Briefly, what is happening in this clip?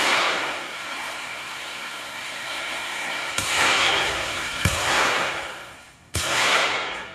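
GSG-16 .22 LR semi-automatic rifle fired one shot at a time on an indoor range.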